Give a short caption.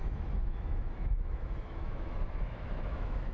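Boeing 777-300ER's GE90 jet engines making a deep, steady rumbling roar as the airliner touches down and rolls out on the runway.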